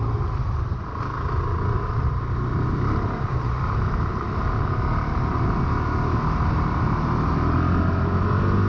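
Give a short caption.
Honda CRF450RL's 450cc single-cylinder four-stroke engine running as the bike is ridden.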